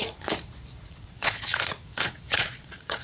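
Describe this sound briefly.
A deck of tarot cards being shuffled by hand: several short papery rustles and snaps of the cards sliding against each other.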